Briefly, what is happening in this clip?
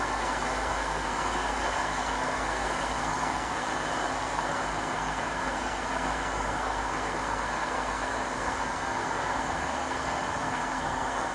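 Diesel multiple unit's engine running with a steady drone as the railcar set pulls slowly in along the platform.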